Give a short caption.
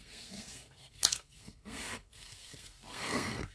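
Square colored origami paper rustling and crinkling as hands fold and crease it, in irregular bursts with several louder crackles.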